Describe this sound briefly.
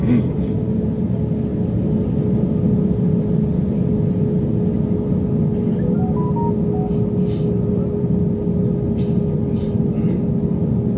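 Jet airliner cabin noise while taxiing: a steady rumble from the engines at low thrust.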